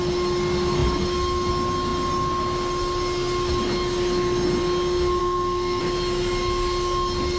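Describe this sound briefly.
Makita 36-volt cordless leaf blower, run on two batteries, blowing at full speed: a steady fan whine over rushing air.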